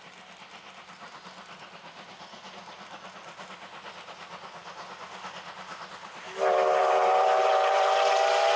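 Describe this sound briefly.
Steam locomotive C57 1 working hard as it pulls away, its exhaust chuffing in a steady rhythm and getting louder as it approaches.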